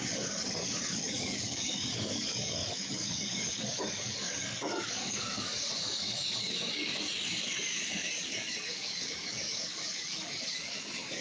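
Green bamboo tubes roasting in a wood fire: a steady hiss of steam escaping from the heated bamboo over the burning fire, with two sharp crackles about four and four and a half seconds in.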